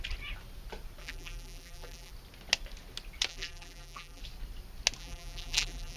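Scattered faint clicks and ticks, a dozen or so at irregular intervals, over a faint low hum.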